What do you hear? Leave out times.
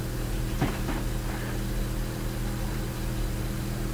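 Steady low electrical hum with its overtones over a background hiss.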